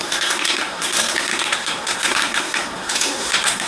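Typing on a computer keyboard: a run of quick, uneven key clicks, fairly faint, over a low steady hum.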